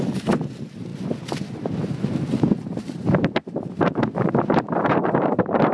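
Sandstorm wind buffeting the microphone in irregular, rumbling gusts that grow stronger in the second half.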